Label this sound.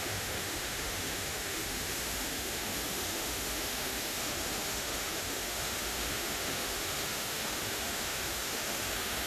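waterfall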